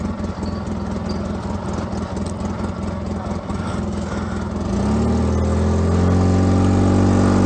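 Polaris RZR 800 side-by-side's twin-cylinder engine idling, then about four and a half seconds in it is given throttle and its pitch rises to a higher, louder steady run, easing briefly near the end.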